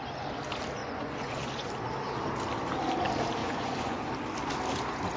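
Water trickling and splashing around a flat-bottomed rowboat under way, with a few faint clicks.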